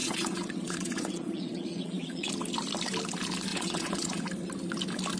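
Muddy water sloshing and splashing in a metal bowl as a hand gropes in it for a wriggling eel, in two spells of small splashes. A steady low hum runs underneath.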